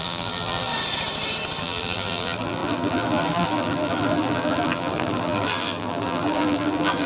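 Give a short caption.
Homemade engine-driven table circular saw ripping a plank of old teak.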